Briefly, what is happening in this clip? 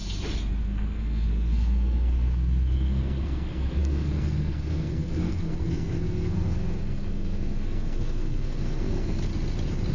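MAZ 103 city bus heard from inside the passenger cabin.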